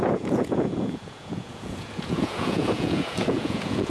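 Wind buffeting a handheld camera's microphone as a low rumbling rush, easing about a second in and building again toward the end.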